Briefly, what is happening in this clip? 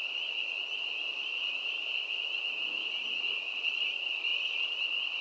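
A steady, high-pitched chorus of many small calling animals.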